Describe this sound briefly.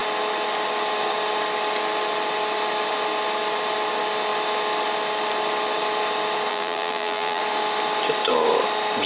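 Steady machine hum with several high, unchanging whining tones over a light hiss.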